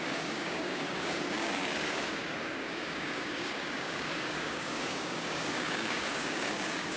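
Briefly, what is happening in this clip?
Several motocross bikes racing on an indoor dirt track, their engines revving and overlapping in a dense, steady din inside the arena hall.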